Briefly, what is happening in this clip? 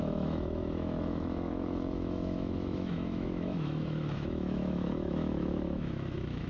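Dirt bike engine running continuously, the throttle rising and falling with the terrain, with occasional clattering knocks.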